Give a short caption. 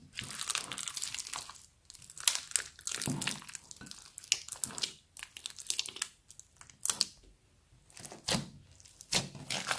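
Crunchy slime full of small beads being kneaded and squeezed by hand, crackling and squishing in irregular bursts with short pauses between squeezes.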